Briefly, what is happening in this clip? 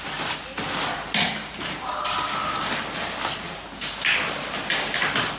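A Roger Armstrong portacot's frame knocking and clicking, with its fabric rustling, as the cot is flipped upright and its legs are spread.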